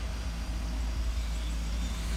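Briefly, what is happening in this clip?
Diesel engine of a wheeled hydraulic excavator running steadily as the machine digs and travels, with a few faint knocks.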